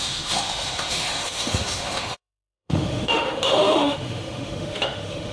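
Slices of raw banana going into hot coconut oil and deep-frying, the oil sizzling loudly as they hit it. The sound cuts out completely for half a second near the middle, then the frying sizzle carries on, a little quieter, with a few light clinks.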